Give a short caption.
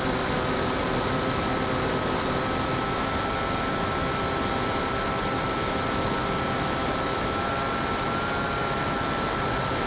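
Electric brushless outrunner motor of a Bixler 2 RC plane spinning its 9x6 propeller in flight, heard from the onboard camera: a steady whine over wind rush.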